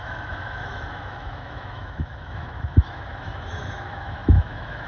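Compact utility tractor's engine running steadily as it works a rear rotary tiller through loose soil, with a few short low thumps, the loudest about three seconds in and near the end.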